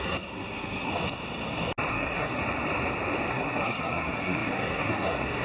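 Mountain torrent rushing, whitewater pouring over boulders in a steady loud wash. There is a brief drop-out just over one and a half seconds in.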